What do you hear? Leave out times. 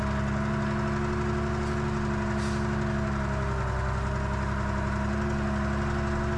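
Tractor engine running steadily at a constant speed.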